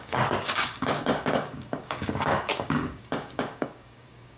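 Plastic spatula scraping and clicking against the bottom and side of a glass baking dish as it is worked under a square of cake, a quick run of taps and scrapes that stops about four seconds in.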